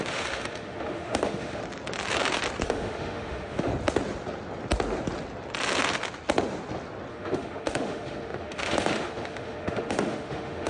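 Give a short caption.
Aerial fireworks bursting in quick succession.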